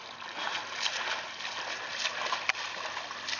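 Swimmer splashing through lake water: a steady wash of water with irregular splashes from the strokes.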